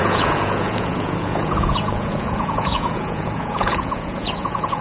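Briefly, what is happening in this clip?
Railway level-crossing warning bell dinging in a repeating pattern, faint under traffic.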